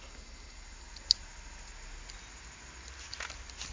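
Low, steady outdoor background rumble in a snowy street, with a single sharp click about a second in.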